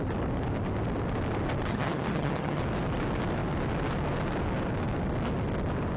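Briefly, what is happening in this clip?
Loud, steady wind buffeting the microphone of a camera on a moving motorcycle, with the motorcycle's engine running underneath.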